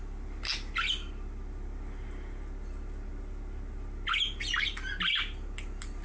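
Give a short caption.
Budgerigars chattering: quick chirps, squawks and warbling in dense bursts.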